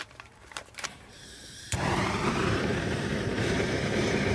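A few light metal clicks, then about two seconds in a handheld gas torch's flame starts suddenly and runs as a loud, steady hiss, playing into a small folding stainless fire pit to light it.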